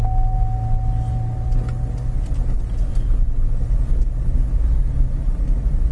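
Car engine and road noise heard inside the cabin while driving slowly: a steady low hum over rumble. A thin steady whine sits over it and stops about two and a half seconds in.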